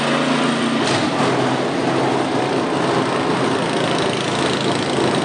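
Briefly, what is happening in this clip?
Poulan Pro PP521ES single-stage snowblower's 136cc four-stroke engine running steadily under load while its auger throws snow, a continuous engine drone with a rushing hiss.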